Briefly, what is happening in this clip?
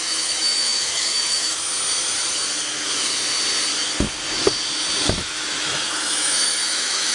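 Volkodav cold fog generator running steadily with a whine, spraying insecticide solution as a fog. A few dull knocks.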